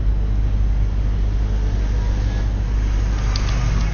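Steady low electrical hum with an even hiss from the recording setup, with a few faint clicks near the end.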